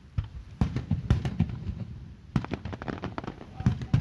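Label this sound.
fireworks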